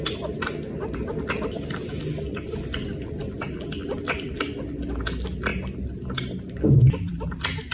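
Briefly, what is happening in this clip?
A cat suckling milk from a small nursing bottle's teat.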